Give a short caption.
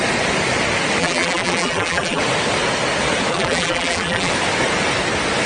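Fast-flowing whitewater rushing steadily, an even hiss-like noise with no breaks or changes.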